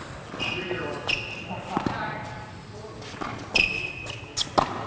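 Tennis balls struck by rackets and bouncing on an indoor hard court during a volley drill: a few sharp pops about a second apart, echoing in the large hall.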